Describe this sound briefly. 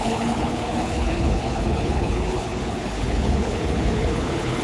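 A Seoul Subway Line 4 electric train passes through the station without stopping. It makes a steady rumble with several whining tones that slowly shift in pitch.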